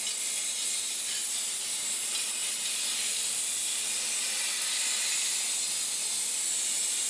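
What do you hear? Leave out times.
CNC air plasma torch cutting steel plate: a steady, loud, high-pitched hiss of the plasma arc, with a thin high whistle running through it.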